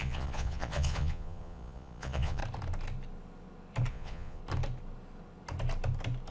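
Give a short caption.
Typing on a computer keyboard: quick runs of keystrokes in several short bursts with brief pauses between them.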